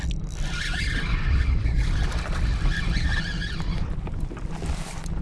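Wind buffeting the microphone: a steady low rumble under an even hiss.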